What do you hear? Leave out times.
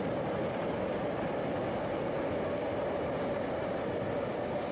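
A train running steadily along the track, giving a continuous even running noise with a steady mid-pitched hum.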